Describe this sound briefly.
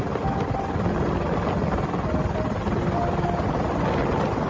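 Military police rescue helicopter's rotor and engine running steadily, heard from aboard as it hovers with a stretcher hanging on its hoist cable.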